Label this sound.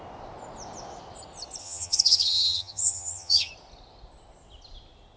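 birds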